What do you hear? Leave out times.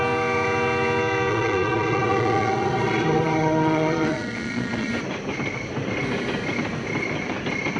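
Train horn blowing several blasts of a multi-note chord.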